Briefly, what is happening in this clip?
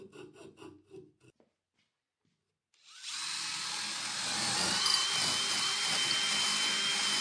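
DeWalt cordless drill boring through two stacked wooden side pieces held in a vise.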